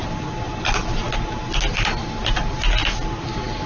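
Typing on a computer keyboard: a quick, irregular run of key clicks as a name is typed in.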